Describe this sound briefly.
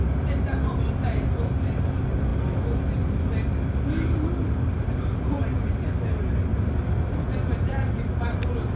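Inside a VDL DB300 double-decker bus driving at speed: a steady low rumble of engine and road noise, with a faint whine that shifts pitch a few times.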